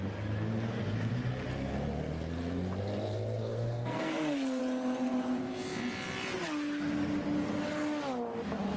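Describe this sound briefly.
Ginetta GT Supercup race cars' V6 engines at racing speed.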